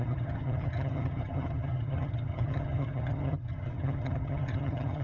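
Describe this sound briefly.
Steady low wind and road rumble picked up by a seat-post-mounted GoPro Hero 2 on a moving bicycle.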